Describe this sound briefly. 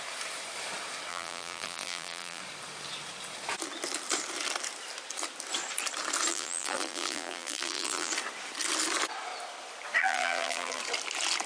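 Milk pouring into a metal pot, and a silicone whisk stirring and knocking against the pot as a thick dark mixture is poured in and whisked, with many short clicks and scrapes.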